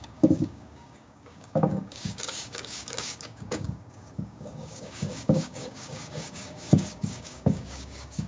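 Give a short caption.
A cloth rubbing over a bark-edged wooden tree-trunk slice as it is dusted. About a dozen sharp wooden knocks are heard as the slice is handled and set down.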